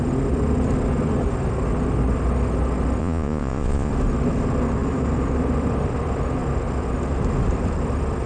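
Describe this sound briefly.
Car interior road and engine noise picked up by a dashcam microphone: a steady low rumble as the car gathers speed.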